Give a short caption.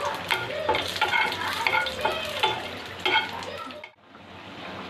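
Cumin seeds and dried red chillies sizzling in hot oil in a small frying pan, stirred with a spatula that clicks and scrapes against the pan: the tempering (phoron) for a curry.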